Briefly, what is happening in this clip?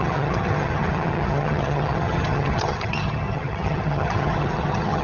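Tennis ball being struck by racquets and bouncing on a hard court during a rally.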